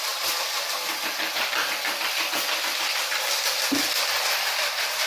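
Motorised clip-brick model railbus, a Bluebrixx VT 98, running along plastic brick track. Its wheels click irregularly over the rail joints and points under a steady running hum, with one louder knock about three and a half seconds in.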